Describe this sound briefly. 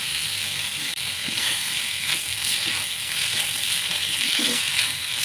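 A cauliflower and mushroom stir-fry sizzling steadily in a pan, with short clicks and scrapes of stirring now and then.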